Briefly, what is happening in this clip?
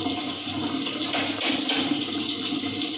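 Bathroom tap running steadily into a ceramic washbasin.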